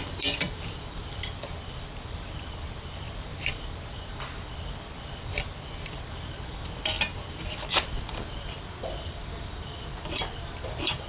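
Scattered light metallic clicks and clinks of a steel rule and metal bar being handled and laid against each other while a cut is marked out, the loudest about half a second in, over a faint steady high-pitched whine.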